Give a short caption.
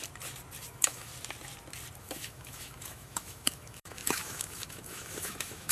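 Metal spoon stirring a coarse paste of ground spices, peanuts and chili in a stainless steel bowl.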